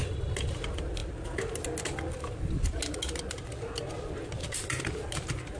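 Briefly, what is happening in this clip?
Plastic trimmer casing handled and pressed together by hand.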